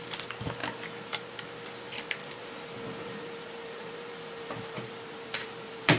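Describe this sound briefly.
Scattered light clicks and taps of trading cards and hard plastic card holders being handled on a table, over a faint steady hum.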